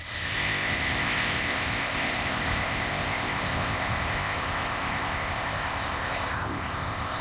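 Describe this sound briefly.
BAe 146-200's four Lycoming ALF502 turbofan engines running loudly as the jet taxis past and turns away.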